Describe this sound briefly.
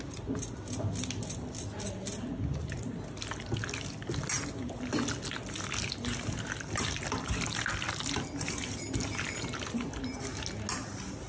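Raw mutton pieces being mixed through a wet yogurt-and-spice marinade.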